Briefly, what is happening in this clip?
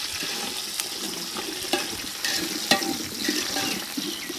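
Shallots and garlic cloves dropped into hot oil in an aluminium pot, sizzling.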